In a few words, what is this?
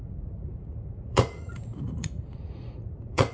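pin punch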